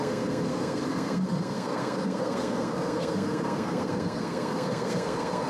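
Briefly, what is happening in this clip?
Madrid suburban electric train heard from inside the carriage, running along the track with a steady rumble of wheels and motors and a thin, high steady whine.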